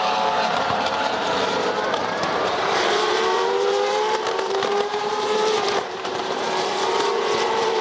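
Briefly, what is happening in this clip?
Several V8 single-seater racing cars running hard past the track edge, their engines overlapping and rising in pitch through the gears, dropping back at each upshift. The engine sound changes abruptly a few times where shots are cut together.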